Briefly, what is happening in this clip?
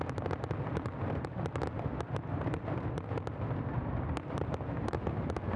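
Aerial fireworks shells bursting in a dense, unbroken barrage of bangs and crackle, the rapid-fire volley of a display's finale.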